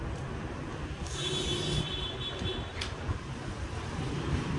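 Steady low street-traffic rumble with a motorbike passing. A short, high-pitched hissing sound comes about one and a half seconds in, and a sharp click about three seconds in.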